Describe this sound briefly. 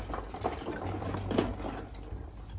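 Thin wooden sticks clattering and knocking irregularly as they are stacked by hand into a clay charcoal stove, over a low steady rumble.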